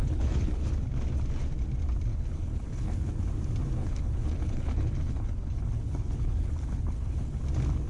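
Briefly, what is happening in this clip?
Vehicle driving along a sandy dirt desert wash: a steady low rumble from the engine and tyres, with a few faint knocks.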